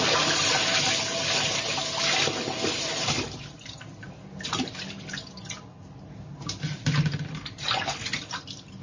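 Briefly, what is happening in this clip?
Kitchen tap running into a steel bowl of raw chicken pieces in the sink while hands rub the meat under the stream.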